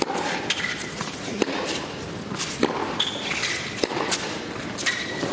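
Tennis rally on an indoor hard court: racket strings striking the ball in turn with sharp pops, and shoes briefly squeaking on the court about halfway through.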